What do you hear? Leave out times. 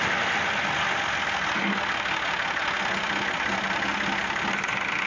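Massey Ferguson 260 tractor's three-cylinder diesel engine running while the tractor is driven, the engine note rising and falling several times as the revs change.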